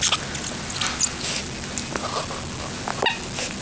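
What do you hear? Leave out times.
Dog chewing and gnawing a rubber bone toy.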